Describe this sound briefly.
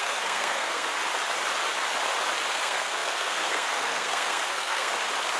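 A steady, even rushing hiss with no pitch or rhythm, like heavy rain or running water.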